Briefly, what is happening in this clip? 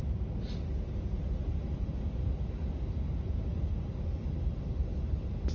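Cabin noise of an Airbus A320-family airliner taxiing after landing: a steady low rumble of the engines and the rolling wheels, with a few faint clicks.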